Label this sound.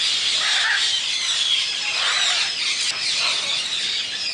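birds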